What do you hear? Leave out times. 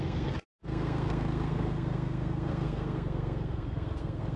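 A small engine running steadily at a constant speed.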